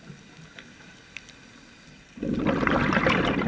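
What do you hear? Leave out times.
Scuba diver's exhaled breath bubbling out of the regulator, heard underwater.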